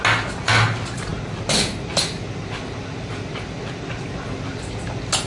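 Someone chewing crisp lettuce close to the microphone: a handful of short, sharp crunches with quiet gaps between them, the loudest about half a second in.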